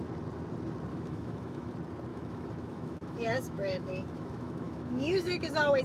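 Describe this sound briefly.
Steady road and engine noise inside a moving car's cabin.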